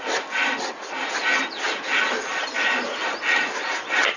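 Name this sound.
knife cutting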